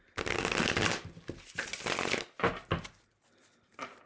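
A Morgan-Greer tarot deck being shuffled by hand: about two seconds of steady shuffling, then a few short bursts as the cards are settled.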